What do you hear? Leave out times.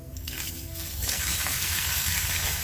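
Rainwater that pooled on a fabric kennel canopy gushing off its edge in a heavy sheet and splashing to the ground.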